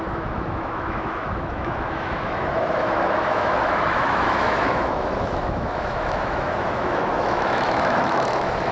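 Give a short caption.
Steady motorway traffic.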